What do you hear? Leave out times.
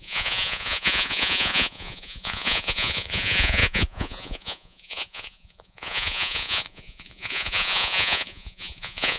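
Wide black hook-and-loop (Velcro) strips peeled apart again and again close to the microphone: a crisp, crunchy ripping.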